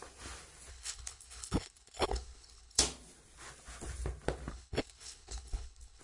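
Hands kneading and pressing a moist lump of fish-bait dough in a plastic bowl: soft squishing with irregular taps and thuds, and one sharp click about three seconds in.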